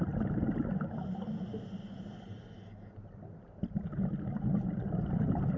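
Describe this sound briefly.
Scuba diver breathing through a regulator, heard underwater.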